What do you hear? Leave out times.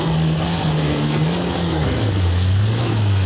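Jet ski engine running at speed over a steady rushing hiss.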